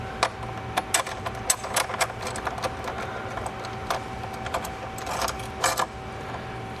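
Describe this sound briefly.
Hand ratchet with a 10 mm socket clicking in short, irregular runs as it tightens a bolt, over a steady low hum.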